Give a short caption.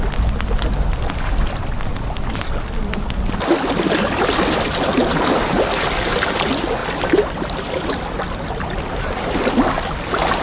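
Small lake waves lapping and trickling against a rocky shore, with scattered sharp clicks and crackles from a driftwood campfire.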